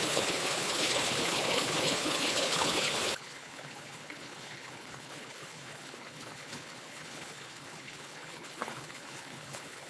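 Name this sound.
water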